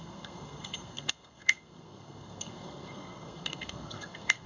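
Spent .38 cartridge casings being pushed one by one into the chambers of an open revolver cylinder: a series of sharp metallic clicks at irregular intervals.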